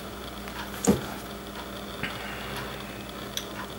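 Low steady hum with a few faint clicks, the loudest about a second in: fingers tapping and handling a smartphone.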